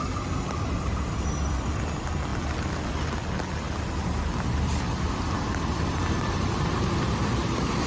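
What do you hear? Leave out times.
Street traffic on a wet road.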